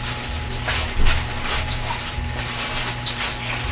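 Plastic bag rustling and crinkling in handling, with scattered light clicks and one short louder knock about half a second in, over a steady low hum.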